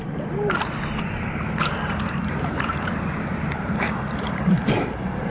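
Lake water lapping against a camera at the surface, with a soft slap or splash about once a second, over the steady low hum of a boat motor.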